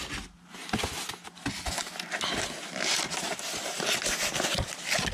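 Cardboard boxes being handled and lifted out of a larger cardboard shipping carton: irregular scraping, rubbing and light knocks of cardboard on cardboard, with a sharper knock about four and a half seconds in.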